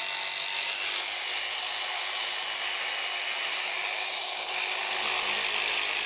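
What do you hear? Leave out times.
A few light handling knocks.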